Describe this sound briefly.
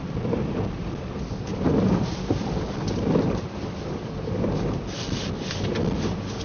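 Steady low road rumble inside a moving car.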